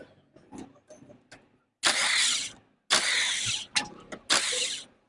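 Power ratchet wrench spinning out the clutch spring bolts of a Honda Twister's clutch in four short bursts, starting about one and a half seconds in, after a couple of seconds of light metal clicks and taps.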